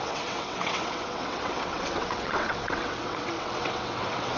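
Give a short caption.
Plastic blister packaging being handled: scattered crinkles and clicks.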